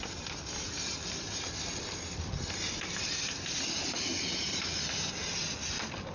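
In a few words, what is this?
water spray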